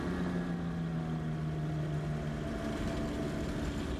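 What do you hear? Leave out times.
Challenger ultralight's engine and propeller running steadily with wind rush.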